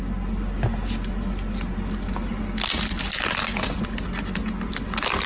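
Cardboard baseball cards being handled and flicked through, with a cluster of crisp rustles and clicks about two and a half seconds in and another near the end, over a faint steady hum.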